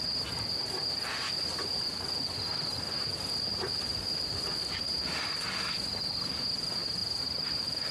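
Night insects trilling, a steady high-pitched drone, with a few faint soft scuffs over it.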